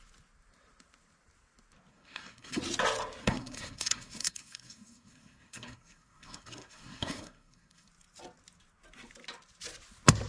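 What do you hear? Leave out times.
Hatchet splitting kindling.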